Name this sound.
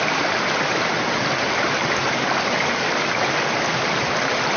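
stream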